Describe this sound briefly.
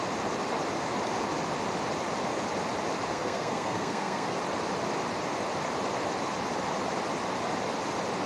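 Fast-flowing river water rushing over rocks, a steady, unbroken rush.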